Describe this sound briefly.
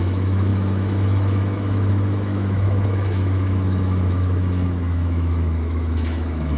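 A motor vehicle's engine running steadily under way, its low note drifting slowly.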